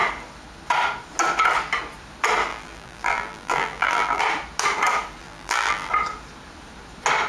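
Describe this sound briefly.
Wing Chun wooden dummy (mook yan jong) being struck: quick runs of hard wooden knocks and clacks as forearms and palms hit its wooden arms, with a couple of short pauses between sequences.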